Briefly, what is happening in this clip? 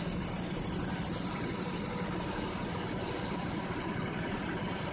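Hyupshin Drill Master 5000 gantry drilling machine running with a steady hum, with the hiss of coolant streaming from the spindle onto the table.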